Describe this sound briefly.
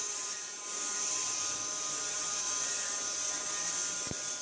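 Handheld vacuum cleaner running with a steady high whine, its nozzle run over a cat's fur.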